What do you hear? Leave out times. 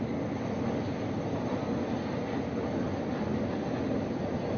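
81-717/714-series metro train running at steady speed, heard from on board: a continuous rumble of wheels and running gear on the rails.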